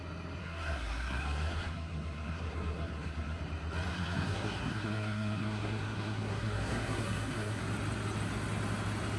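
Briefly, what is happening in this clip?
John Deere 9760 STS combine running.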